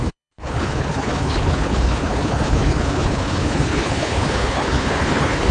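Steady rushing noise of wind over the camera microphone and tyres on the road while cycling, after the audio cuts out completely for a moment near the start.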